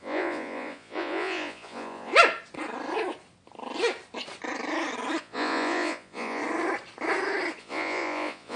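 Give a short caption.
Puppy play-growling while mauling a plush toy: a long run of short growls broken again and again by sharp, louder yaps.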